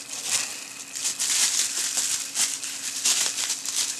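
Plastic bubble wrap crinkling and crackling as it is handled and lifted out of a cardboard box. A dense run of crackles, loudest in the middle.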